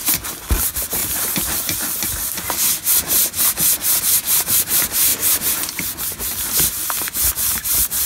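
Hands rubbing and smoothing down a sheet of paper in quick repeated strokes, a few a second, pressing a freshly glued sheet flat.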